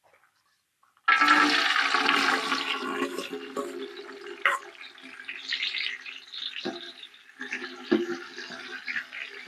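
Cashew nuts dropped into hot cooking oil in a large aluminium pot, frying with a loud sizzle that starts suddenly about a second in and slowly eases, with a few knocks of the metal ladle stirring them against the pot. The sizzle cuts off suddenly near the end.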